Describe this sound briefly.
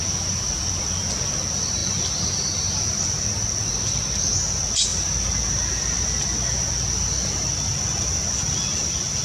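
Steady, high-pitched drone of insects in the forest.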